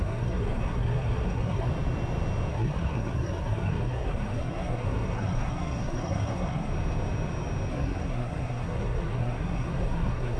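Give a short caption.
Cockpit noise of an Embraer Phenom 100 light jet on approach: a steady, loud low rumble of airflow and its two turbofans.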